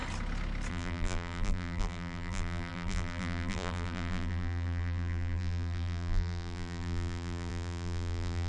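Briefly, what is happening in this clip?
John Deere 50ZTS mini excavator's diesel engine running steadily while backfilling dirt.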